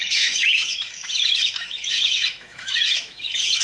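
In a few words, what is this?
budgerigar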